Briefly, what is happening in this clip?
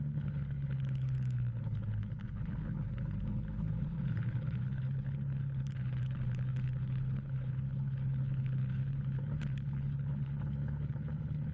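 ATV engine running as the quad is ridden over grassy trail, its note holding steady.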